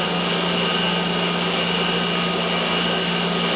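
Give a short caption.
Grinder on a DoAll bandsaw's blade welder running steadily, grinding the ends of a bandsaw blade flush. It has a steady hum and a high whine.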